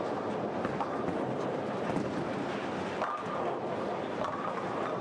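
Steady din of a busy bowling centre: bowling balls rolling and pins clattering on many lanes at once, with a few faint knocks in it.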